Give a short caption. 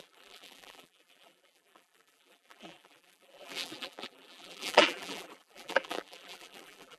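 Pencil scratching on paper in short, irregular drawing strokes, with scattered clicks.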